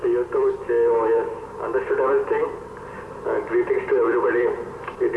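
A voice talking over a ham radio transceiver, thin and squeezed into a narrow band as radio speech is.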